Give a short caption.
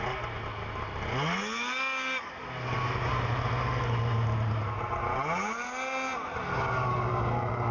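Polaris two-stroke snowmobile engine revving hard and easing off over and over as the sled carves turns in the snow, its pitch sweeping up and falling back each time.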